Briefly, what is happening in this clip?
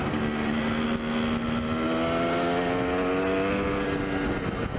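Dirt bike engine running steadily under the rider.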